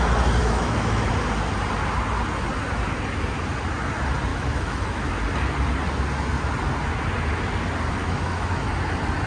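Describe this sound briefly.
City street traffic noise: a steady wash of passing cars with a low rumble.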